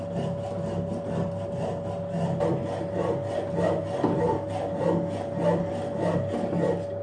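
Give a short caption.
Hacksaw cutting through a 40 mm bar of free-cutting steel with repeated strokes, over a steady hum.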